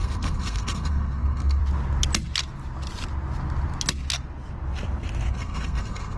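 Polyethylene film crinkling and rustling as it is handled, with two sharp snaps of a hand staple gun about a second and a half apart, fastening the film to the wooden formwork board.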